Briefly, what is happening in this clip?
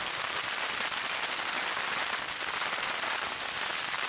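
Wind rushing and crackling over the microphone of a riding motorcycle, loud and steady.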